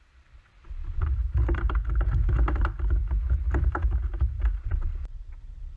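Irregular knocks and clatter over a loud low rumble as the angler shifts about in a plastic sit-on-top fishing kayak right by the camera, starting about a second in and easing off near the end.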